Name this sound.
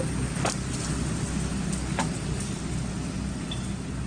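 background noise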